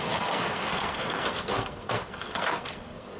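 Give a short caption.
Hand tiling work on a narrow backsplash.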